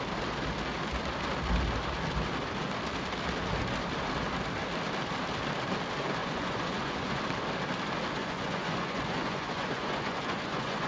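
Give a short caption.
Steady rain hiss.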